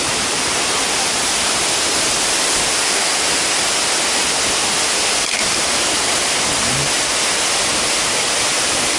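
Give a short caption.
Steady, even hiss with no tone or rhythm.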